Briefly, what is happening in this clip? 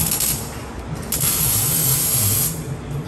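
Electric arc welding, tacking a chrome exhaust tip onto a straight-pipe exhaust.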